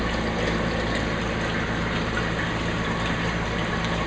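Reef aquarium equipment running: a steady low electric pump hum under the even rush of circulating water.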